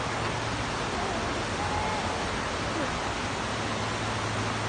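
Steady, even rush of a waterfall cascading down a rock cliff.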